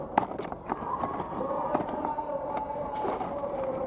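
Competition robot's drive motors whining at a steady, slightly wavering pitch, with frequent sharp knocks and rattles as it drives over the carpeted field, picked up by a camera mounted on the robot.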